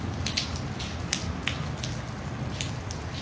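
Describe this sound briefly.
Rain falling during a thunderstorm.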